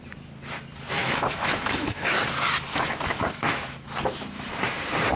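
Hands handling an open picture book: paper rustling with irregular taps and clicks on the pages, starting about a second in.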